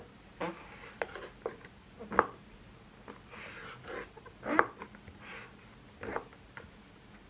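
A kitchen knife slicing king oyster mushrooms on a wooden cutting board. The blade knocks on the board at an uneven pace, with soft scraping slides as it cuts through the mushroom, and the two loudest knocks come about two and four and a half seconds in.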